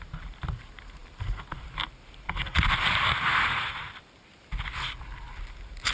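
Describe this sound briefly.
Muffled knocks, rubbing and scraping picked up through a GoPro's housing on the nose of an RC foam plane as it is handled and moved about on snow.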